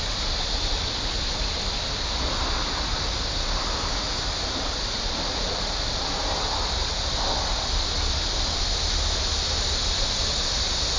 新街溪, Dayuan Dist. - On the river bank
On the river bank, Stream sound, Birds sound, Cicada cry, traffic sound, The plane flew through